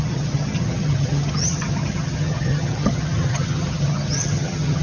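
Steady low rumble of outdoor ambience, with a short high chirp rising in pitch, heard about one and a half seconds in and again near the end, and a few faint clicks.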